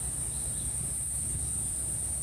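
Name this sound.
insects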